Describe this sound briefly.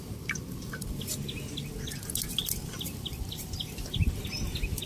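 Hands working small fish out of a nylon cast net: faint rustling with scattered sharp clicks and drips of water.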